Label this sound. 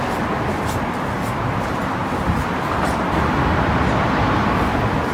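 traffic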